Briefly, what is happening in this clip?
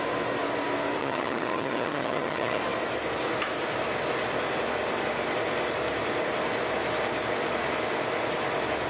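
Blanchard 32D-60 vertical rotary surface grinder running: its 100 HP spindle drive and rotating table make a loud, steady mechanical hum with a few held tones over it. There is no grinding load.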